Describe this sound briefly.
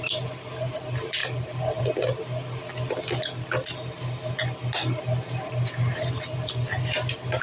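Close-up eating sounds of chicken curry and rice eaten by hand: chewing with irregular wet mouth smacks and clicks, and fingers squishing food on the plate, over a low steady hum.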